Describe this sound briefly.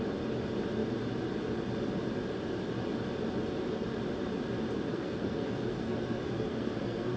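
Steady blowing hiss of a hot air rework station, running evenly while it reflows solder balls onto a GPU memory chip during reballing.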